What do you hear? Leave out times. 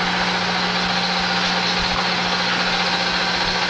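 Super 8 film projector running: a steady motor hum and whirr over an even hiss.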